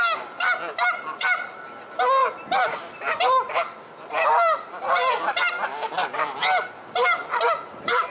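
Canada geese honking: a rapid series of short honks, about two a second, each rising and falling in pitch.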